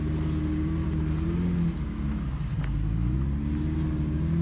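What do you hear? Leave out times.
Jeep engine running steadily.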